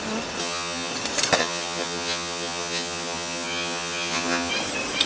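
Spoons clicking against bowls as people eat, over a steady high insect drone. From about three and a half seconds in, a run of short high chirps joins in.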